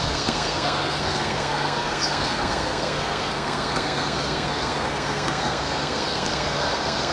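A large flock of birds calling overhead, many short high chirps overlapping, over a steady low hum of city traffic.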